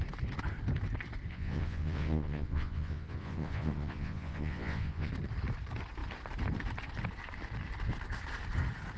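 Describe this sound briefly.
Mountain bike rattling and clattering down a rocky trail, tyres crunching over stones, under heavy wind buffeting on the microphone and a flapping rucksack strap.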